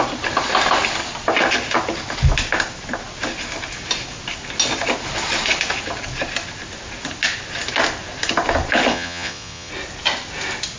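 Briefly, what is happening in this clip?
Roller drive chain clinking and rattling as it is worked by hand onto a dirt bike's rear sprocket: many short, irregular metallic clicks with small pauses between.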